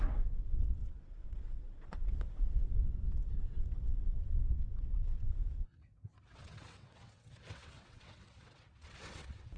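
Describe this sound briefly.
Wind buffeting the microphone in long stretches of heavy low rumble that start and stop abruptly, with rustling of camouflage netting and dry brush and scattered footsteps and clicks.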